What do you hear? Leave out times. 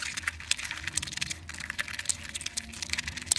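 Close-miked eating sounds: wet chewing and mouth smacking on roti dipped in curry gravy, a dense irregular run of small clicks and squelches.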